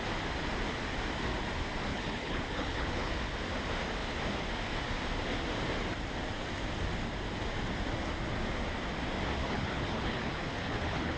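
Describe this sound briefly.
Fanes waterfall plunging onto rock, heard up close at its base: a loud, steady rushing of falling water and spray.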